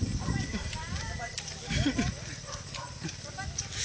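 Mouth noises of someone eating raw honeycomb: chewing, wet lip smacks and clicks, with faint voices in the background.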